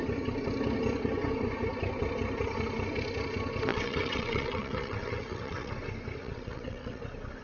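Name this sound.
diesel locomotive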